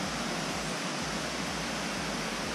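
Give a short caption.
Water pouring over a concrete dam spillway and cascading down a rocky gorge: a loud, steady rush.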